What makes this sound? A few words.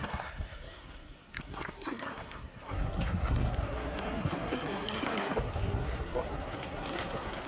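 river rapids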